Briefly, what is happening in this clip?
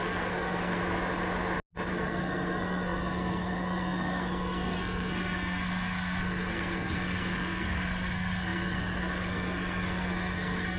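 Hot-air rework gun blowing steadily to heat-cure UV-hardening conformal coating: a steady airy rush with a constant hum.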